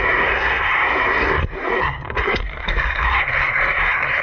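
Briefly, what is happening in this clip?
Onboard sound of a radio-controlled monster truck driving: its motor and gears whine, rising and falling in pitch with the throttle, over a steady rumble of wind and vibration on the body-mounted camera's microphone. Frequent short knocks and rattles come from the chassis bouncing over the surface.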